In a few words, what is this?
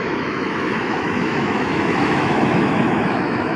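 wind and surf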